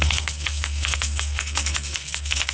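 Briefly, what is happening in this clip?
Asalato (kashaka) played fast: paired seed-filled shells on cords, clacking together and rattling in a quick, steady rhythm.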